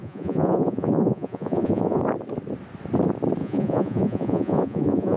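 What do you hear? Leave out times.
Leafy branches and grass rustling in short, uneven surges, mixed with wind noise.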